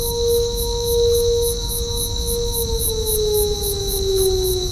Midnight on Turkey Point. Salt marsh. The trickling sound is hundreds of small fish jumping from the marsh stream's surface. An unheard Perseid meteor streaked overhead.